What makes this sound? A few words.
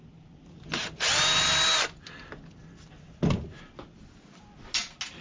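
cordless drill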